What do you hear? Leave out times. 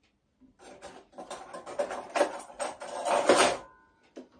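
Kitchen handling noises: clicks and knocks of a plastic food container, a plate and utensils being moved on a counter.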